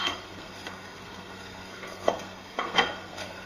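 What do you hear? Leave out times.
Steel special tool clinking against the propeller shaft and retaining nut of a MerCruiser Bravo 3 lower unit as it is worked over the nut: several sharp metallic clinks.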